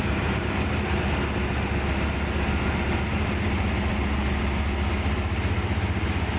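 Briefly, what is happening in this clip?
Diesel-electric locomotive (SRT Hitachi No. 4505) running under load with a steady low drone as it hauls a rake of passenger coaches slowly past.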